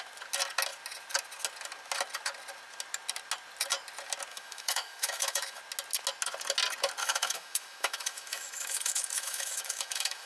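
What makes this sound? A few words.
hand tools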